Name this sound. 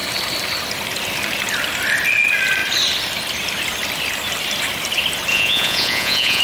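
songbird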